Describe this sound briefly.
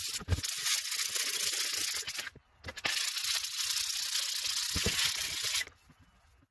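Sandpaper rubbed by hand back and forth around the bore of a jet pump's metal wear ring: a steady scratchy hiss in three long stretches.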